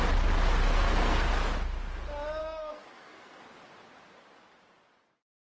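Steady outdoor rushing noise with a deep rumble beneath it, fading away to silence over a few seconds. A short pitched call that rises and falls sounds about two seconds in.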